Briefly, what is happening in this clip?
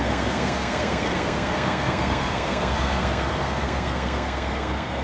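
Taiwan Railways R154, a diesel-electric locomotive running light, passing through an underground station.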